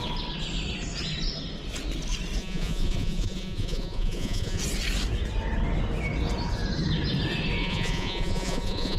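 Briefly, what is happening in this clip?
Birds chirping and calling in woodland over a steady low background noise, with a few brief clicks.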